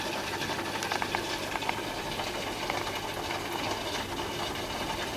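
Aquarium air bubbler running: a faint, steady fizz of rising air bubbles with scattered small pops and ticks.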